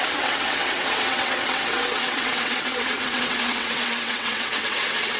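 Loud, steady rushing noise with a low hum running through it, from a running machine.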